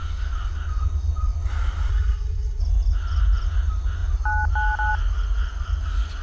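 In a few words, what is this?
phone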